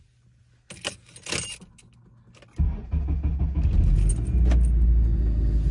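Car keys jangling, then the car's engine starting about halfway through and running steadily at idle, heard from inside the cabin.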